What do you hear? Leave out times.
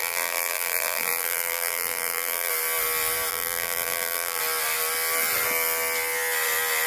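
Small cordless pet clipper buzzing steadily as it trims the hair between a dog's paw pads.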